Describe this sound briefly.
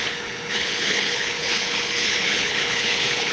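Harbor Freight wet/dry shop vacuum running steadily with a hum, its hose nozzle sucking up pooled oily way lube from a CNC mill's way tray.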